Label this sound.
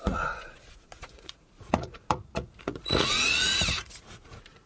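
drill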